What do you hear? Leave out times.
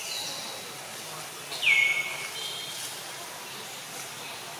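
Forest birds calling.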